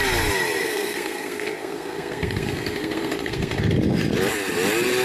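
Chainsaw engine running and revving up and down. It drops quieter for a couple of seconds, revs up again about four seconds in, then settles into a steady run near the end.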